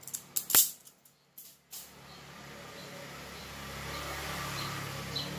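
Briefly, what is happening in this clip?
Small clicks and handling noises of hands splicing motorcycle wiring.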